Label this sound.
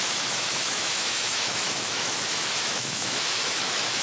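steam car washer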